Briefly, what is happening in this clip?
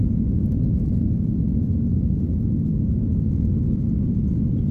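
Jet airliner cabin noise during takeoff and initial climb.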